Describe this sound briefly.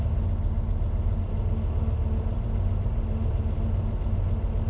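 Heavy truck's diesel engine idling steadily while its air compressor charges the brake reservoirs toward cut-out pressure.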